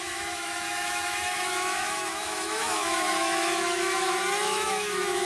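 DJI Mavic Air quadcopter's propellers whining as it comes down on its precision return-to-home, growing gradually louder as it nears. The pitch wavers a little about halfway through and again near the end as the motors adjust.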